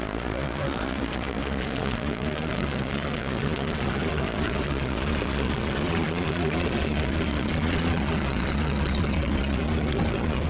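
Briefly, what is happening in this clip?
1925 Hispano-Suiza H6C's big straight-six engine running as the car drives off.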